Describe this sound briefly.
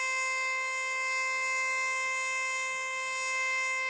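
Federal Signal Eclipse-NH outdoor warning siren sounding the steady Full Alert tone.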